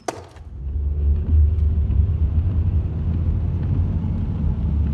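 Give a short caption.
A car driving on a rain-wet road, heard from inside the cabin: a steady, loud rumble of engine and tyres with a hiss of spray.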